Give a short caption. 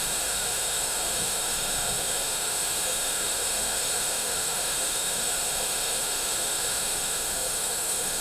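Tap water running steadily into a bathroom sink as a cat is washed in the basin, heard as an even hiss.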